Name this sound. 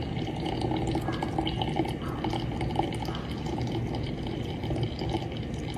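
pouring water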